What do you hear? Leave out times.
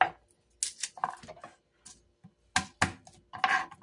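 Kitchen knife chopping on a wooden cutting board, cutting onion and garlic.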